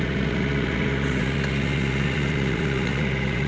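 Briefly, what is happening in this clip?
John Deere compact tractor's diesel engine running steadily at raised throttle while it powers a backhoe digging a trench.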